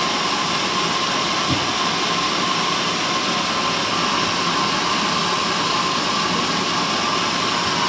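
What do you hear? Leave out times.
Band sawmill blade cutting through a teak beam: a steady hiss of the saw in the wood.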